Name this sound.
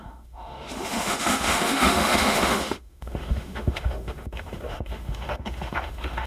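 slurping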